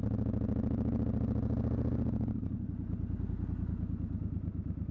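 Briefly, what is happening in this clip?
Triumph Scrambler 1200 XC's 1200 cc parallel-twin engine running at low speed, rising in several short bursts of throttle and dropping back to a low, even run between them.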